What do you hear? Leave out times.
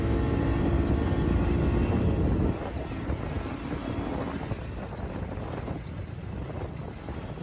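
UTV (side-by-side) engine running as it drives along a dirt trail, with heavy wind noise on the phone's microphone.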